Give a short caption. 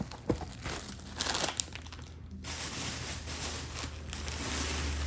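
Plastic shrink-wrap on a trading-card blaster box crackling and tearing as it is ripped off by hand and crumpled.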